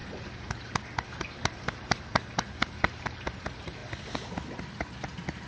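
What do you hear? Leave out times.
Domestic cat growling with a low, steady rumble.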